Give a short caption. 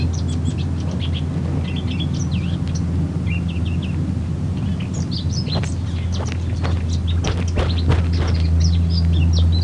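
Garden songbirds chirping and twittering in many short, high phrases, over a steady low hum.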